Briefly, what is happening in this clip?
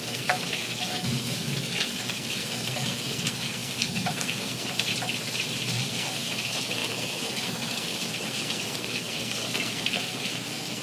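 Heavy rain pouring down: a steady hiss of rainfall dotted with many small drop ticks.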